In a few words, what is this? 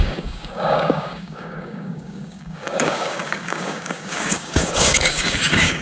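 skiing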